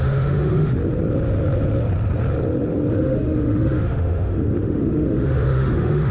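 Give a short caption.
A vehicle driving on a road: steady engine and tyre noise with a low rumble, and brief swells of higher hiss now and then.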